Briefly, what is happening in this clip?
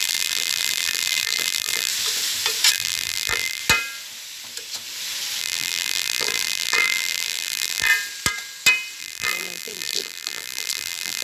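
Pork and holy basil sizzling in a wok while a metal spatula scrapes and stirs. About a dozen sharp metal clanks ring briefly as the spatula strikes the wok.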